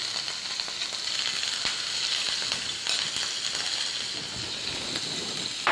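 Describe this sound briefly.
Crushed ginger and garlic sizzling in hot oil in a nonstick frying pan while being stirred with a wooden spatula.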